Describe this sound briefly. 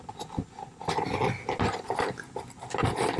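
Hands handling a toy's cardboard and clear-plastic packaging insert: irregular clicks, crackles and scrapes as small plastic accessories are worked free of their wire twist ties.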